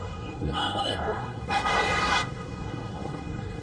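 A vehicle horn sounds once, a steady tone lasting under a second about two seconds in, over low background noise and faint voices.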